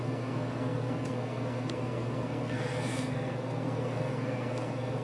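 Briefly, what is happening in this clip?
Steady mechanical hum of a running fan motor, with a few sharp clicks of metal pliers picking at a small animal skull.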